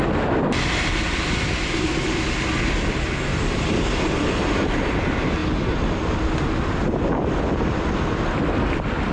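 Wind buffeting a GoPro's microphone during a ride on a Mototec Thor 60V electric scooter, a dense, steady rush that grows brighter about half a second in. Faint steady hum from the moving scooter lies underneath.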